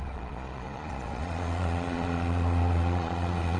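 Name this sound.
truck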